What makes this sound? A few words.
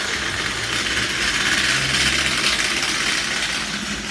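toy train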